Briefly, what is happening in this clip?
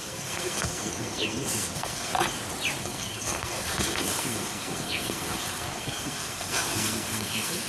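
African bush elephants browsing: scattered sharp snaps and cracks of twigs and branches with leaf rustling.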